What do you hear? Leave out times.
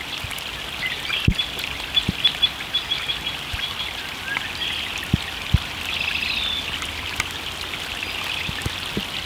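Outdoor spring wetland ambience: many small birds chirping and trilling.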